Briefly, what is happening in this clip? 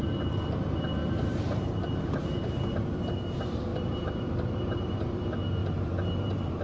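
A heavy goods vehicle's reversing alarm beeping in an even, repeating pattern over the steady rumble of the lorry's diesel engine, heard from inside the cab as the articulated truck manoeuvres at low speed.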